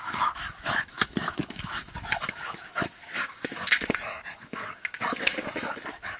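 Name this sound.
dog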